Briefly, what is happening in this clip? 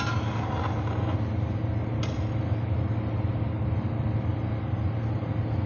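Slotted metal spoon knocking against the side of a metal pot while meatballs are stirred in water.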